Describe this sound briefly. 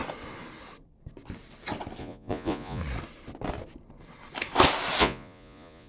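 Cardboard model-kit box being handled: rustling and scraping as a tight-fitting inner box is slid out of its printed outer sleeve, with a few knocks on the table.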